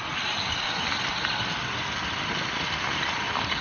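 Steady engine and road noise of a motorised two-wheeler under way, with wind rushing over the microphone.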